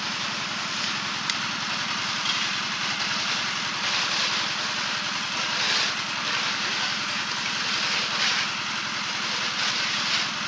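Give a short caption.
Drum concrete mixer running steadily, with short sharp clinks and scrapes now and then.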